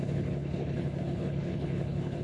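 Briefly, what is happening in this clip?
Fishing trawler's engine running steadily at a constant speed, an even low drone that does not change.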